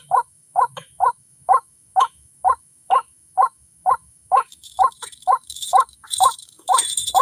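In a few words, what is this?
waterhen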